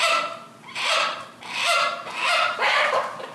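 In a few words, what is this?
chicken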